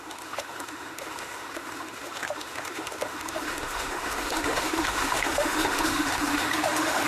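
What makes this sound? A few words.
water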